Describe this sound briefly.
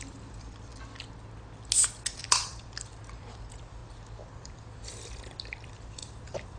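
Close-miked mukbang eating sounds: chewing and small wet mouth clicks.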